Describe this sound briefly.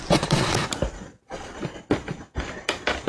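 Hands handling and pressing together small plastic construction bricks, giving a run of sharp clicks and knocks.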